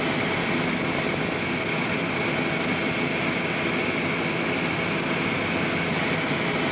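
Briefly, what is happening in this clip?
Helicopter in flight heard from inside the cabin: a steady, loud drone of engine, rotor and transmission, with a constant whine over the rumble.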